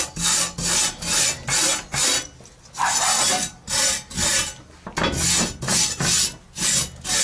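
Hand brush scrubbing the inside of a cast-iron lid-skillet in quick rasping back-and-forth strokes, about two a second, with two short breaks. The strokes scrape out the residue of burnt-off old factory grease from the porous cast iron.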